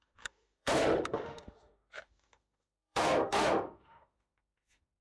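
Three gunshots during a rifle-to-handgun transition drill: one shot about a second in, then, after a faint click, two quick shots about a second and a half later. The last two come from a Shadow Systems MR920 9mm pistol.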